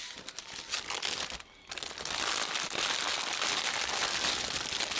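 Clear plastic cover film on a diamond painting canvas crackling and crinkling under the hands, with a short pause a little under two seconds in.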